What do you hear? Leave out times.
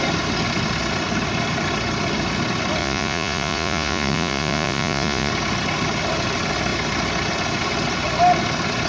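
Tractor engine running steadily at idle.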